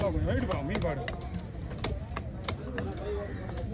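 A large fish-cutting knife chopping through a wahoo on a wooden log chopping block: a series of sharp chops, several in quick succession through the first three seconds.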